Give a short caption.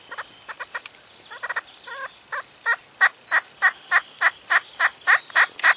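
A handmade slate friction turkey call is being played: a wooden striker with a corncob end is drawn across the slate, giving short, sharp hen clucks.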